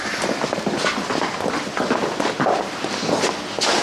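Footsteps of several people walking across a hard floor and out through a doorway, an uneven run of short steps and scuffs. A louder thump comes near the end.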